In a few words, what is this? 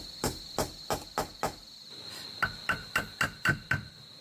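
hammer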